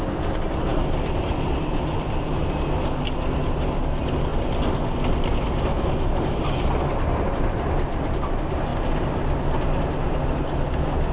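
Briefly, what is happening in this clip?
Vehicle's engine and tyres heard from inside the cab while driving over a rough, rutted desert dirt road: a steady, loud, low rumble.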